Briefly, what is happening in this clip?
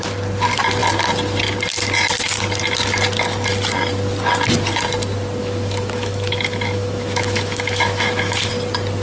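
Langoustine shells being cracked and peeled apart by hand over an enamel tray.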